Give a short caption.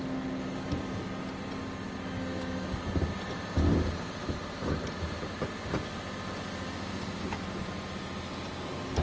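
Cat 330 tilter excavator at work.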